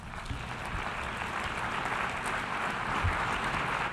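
Audience applause in a large hall, building up over the first second and then holding steady.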